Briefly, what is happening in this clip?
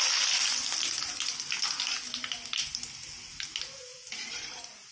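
Banana sev deep-frying in hot oil in a kadhai.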